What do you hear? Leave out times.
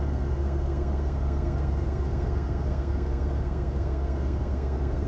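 Land Rover Series 2a's engine and drivetrain running steadily at a constant road speed, a loud unchanging low drone.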